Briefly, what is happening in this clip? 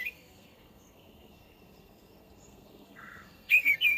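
Male eastern bluebird singing.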